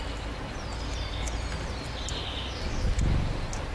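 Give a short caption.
Small songbirds chirping and twittering at a garden bird feeder.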